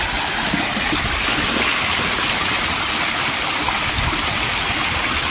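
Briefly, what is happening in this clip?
Small moorland stream running over rocks in a shallow cascade: a steady rush of water.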